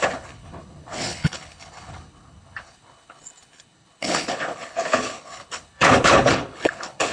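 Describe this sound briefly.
Spruce tongue-and-groove boards knocking and clattering against each other and the bench as they are handled and fitted together.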